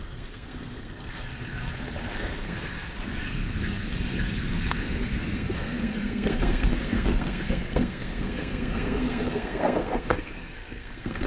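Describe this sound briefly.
Santa Cruz 5010 mountain bike ridden on dusty dirt singletrack: a steady rolling noise of the tyres on the dirt, with the bike knocking and rattling over bumps now and then, and wind rumbling on the microphone.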